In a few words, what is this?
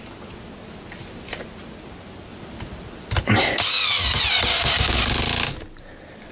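electric screwdriver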